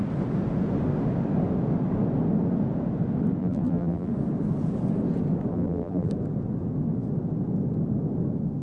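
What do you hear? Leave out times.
McDonnell Douglas MD-11F freighter's three jet engines at takeoff thrust as the plane climbs away.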